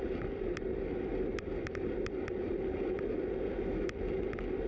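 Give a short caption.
Steady rush of wind and road noise on a GoPro Hero 3+ carried on a road bicycle at race speed, with many short sharp clicks scattered throughout.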